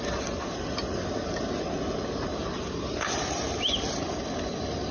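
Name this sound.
cooking utensils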